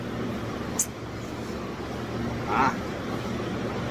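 Steady low hum of a cold room's refrigeration machinery. A single sharp click comes about a second in, and a short spoken "ah" near the end.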